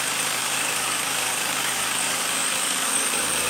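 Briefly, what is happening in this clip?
A corded HiKOKI drill drives a homemade wooden scroll saw.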